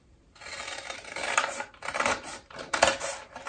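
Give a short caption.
Scissors cutting through two stacked sheets of paper, a brown paper bag on white drawing paper, in a run of short snips.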